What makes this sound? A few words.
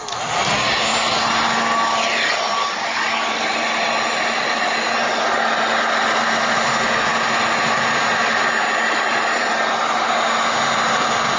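hot-air blower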